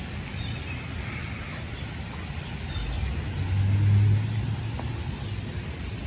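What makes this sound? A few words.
road traffic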